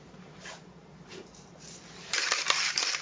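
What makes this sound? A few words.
pepper grinder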